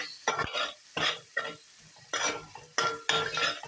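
Metal ladle stirring and scraping a masala paste frying in oil in a metal pot, in quick repeated strokes with a faint metallic ring. There is a brief pause shortly after the middle.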